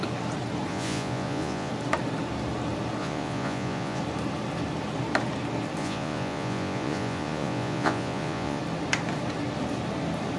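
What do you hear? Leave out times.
Pot of chicken and pork afritada in tomato sauce simmering.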